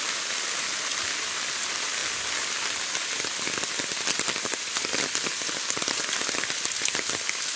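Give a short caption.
Steady monsoon rain falling, a continuous hiss of the downpour with a dense patter of close, sharp individual drop hits.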